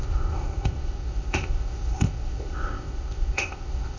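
Zoom ring of an SVBONY SV215 3–8 mm planetary zoom eyepiece turned by hand, giving a crisp detent click at each 1 mm focal-length step. About five separate clicks, the loudest about three and a half seconds in.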